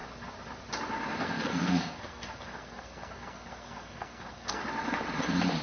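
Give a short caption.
Home mechanical ventilator delivering breaths through the breathing circuit.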